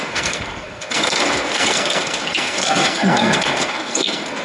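A person climbing over a wire stock fence: rustling clothing and dry grass with small clicks and creaks from the wire and wooden posts as his weight goes onto them, and a short falling creak or grunt about three seconds in.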